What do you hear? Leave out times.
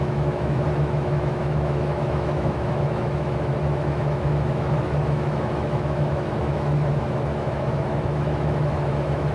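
Packard 99319 1/5 hp single-speed electric motor spinning a 20-inch four-blade LAU propeller at its 1050 rpm: a steady motor hum under an even rush of air from the blades.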